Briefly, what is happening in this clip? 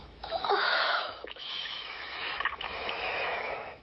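Wet slurping and licking mouth sounds with breathy sniffs, coming in loud bursts with sharp wet clicks.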